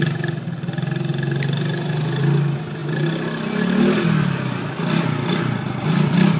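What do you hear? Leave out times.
Honda ATC 70 three-wheeler's small four-stroke single-cylinder engine running while it is ridden, revving up and dropping back over and over.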